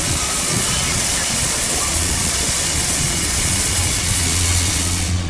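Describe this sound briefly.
Loud hiss of compressed air escaping from a Hurricane Jets funfair ride's pneumatic system.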